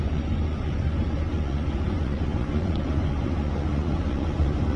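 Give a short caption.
Steady low rumble of a car driving, with road and wind noise as heard from inside the cabin.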